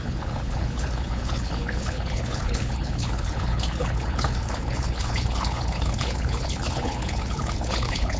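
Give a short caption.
Chicken broth poured steadily from a carton into a pan of vegetables, an unbroken trickle of liquid, over a low steady hum.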